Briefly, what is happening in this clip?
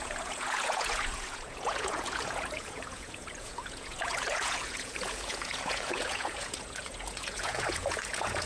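A small stream running over shallow riffles.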